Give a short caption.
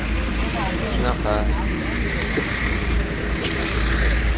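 Outdoor car-market ambience: people talking in the background over a steady, uneven low rumble.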